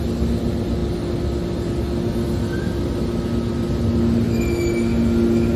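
Hydraulic scrap-metal baler running: a steady low hum from the hydraulic power unit over a mechanical din that grows louder about three and a half seconds in. Short high metallic squeals come in during the second half as the press moves.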